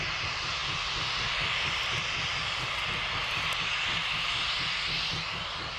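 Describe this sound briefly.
Steam locomotive working a train.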